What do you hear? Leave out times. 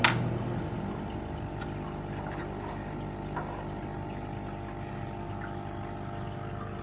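Aquarium filter running steadily: an even hum with water trickling.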